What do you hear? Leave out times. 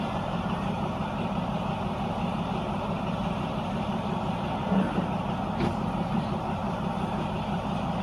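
Diesel passenger train standing at a station, its engine idling with a steady low hum.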